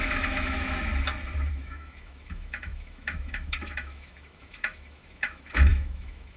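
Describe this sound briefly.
Driving noise of a UAZ Patriot heard from under its front wheel arch.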